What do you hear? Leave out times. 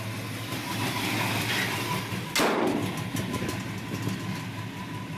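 Ford F-100 pickup's 390 big-block V8 idling steadily.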